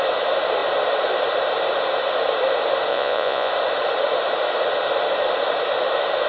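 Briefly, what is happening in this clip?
A steady, even rushing hiss that does not change.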